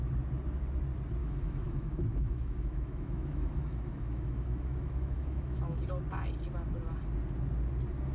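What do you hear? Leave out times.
Steady low rumble of a car driving, engine and tyre noise heard from inside the cabin.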